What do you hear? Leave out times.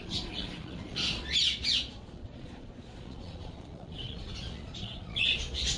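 Tame green parakeets flapping their wings in short rustling bursts as they fly to and land on a man's hands, with a few short, high chirps.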